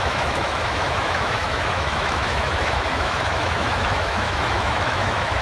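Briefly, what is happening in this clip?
River water flowing and rippling steadily over a shallow bed, an even rushing hiss with a low rumble underneath.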